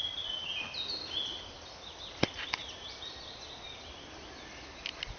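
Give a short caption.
Woodland birdsong.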